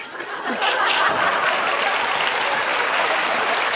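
Audience applauding, swelling over about the first second and then holding steady.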